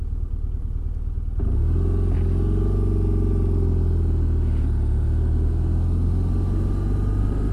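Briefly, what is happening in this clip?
Motorcycle riding along at road speed, its engine's steady low rumble under wind noise on the bike-mounted microphone.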